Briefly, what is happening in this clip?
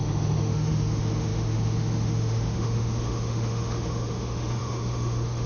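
Sonalika Sikander RX 50 tractor's diesel engine running steadily at a set throttle of about 1600 rpm, driving a Dashmesh 517 straw reaper through the PTO, mixed with the reaper's pickup and cutting mechanism working through straw.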